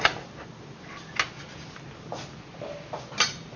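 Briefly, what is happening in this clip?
Light clinks and taps of cutlery against plates.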